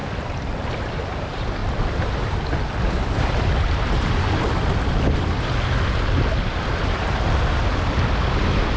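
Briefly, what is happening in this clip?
Wind buffeting the microphone over water rushing past the hull of a racing sailboat under way.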